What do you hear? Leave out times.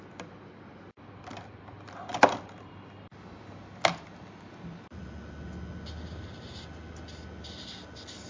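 Copic Classic alcohol markers handled against their clear plastic case: a scattered series of sharp plastic clicks and knocks as markers and caps are picked up and pulled.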